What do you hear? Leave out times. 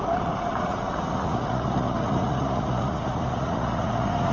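Motorcycle engine running while riding, its note rising and falling in steps as the throttle opens and closes through the bends, over a steady rush of wind and road noise.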